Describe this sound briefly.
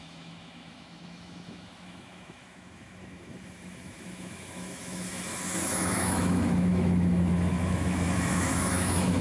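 Northern passenger multiple unit passing close along the platform.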